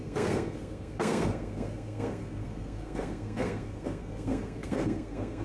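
Sharp knocks and thuds from meat and a knife on a butcher's cutting table: two loud ones about a second apart near the start, then lighter, irregular ones. A steady low hum runs underneath.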